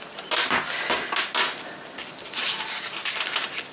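Cardstock album pages and flaps being handled: a handful of quick sharp clicks and taps in the first second and a half, then soft paper rustling.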